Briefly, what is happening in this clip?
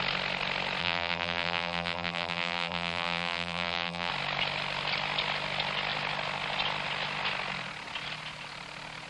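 Farm tractor engine running steadily as it pulls a field implement.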